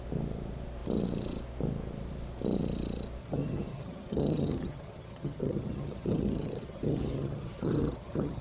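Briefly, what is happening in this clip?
Domestic cat purring loudly, close to the microphone.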